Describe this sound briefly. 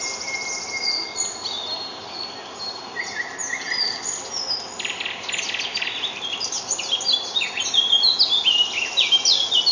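Morning chorus of several songbirds singing at once: many overlapping chirps and short trilled phrases.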